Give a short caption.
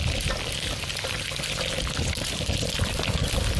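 Bacon sizzling in a cast iron skillet: a steady hiss full of small fat pops and crackles. Soft low rumbles come and go underneath.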